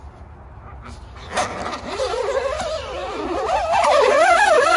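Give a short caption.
Rubber squeegee blade squeaking as it is dragged through ink across a screen-printing mesh.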